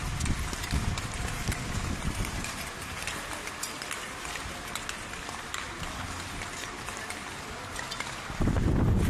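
Speed-skate blades scraping and cutting the ice as a pack of skaters strokes past, with scattered sharp scrapes and ticks. About eight and a half seconds in, a sudden loud low rumble of wind on the microphone takes over.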